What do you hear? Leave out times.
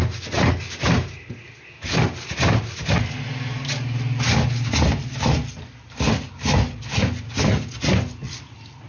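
Soapy, wet cotton roti cloths scrubbed hard by hand on a steel sink's ridged drainboard.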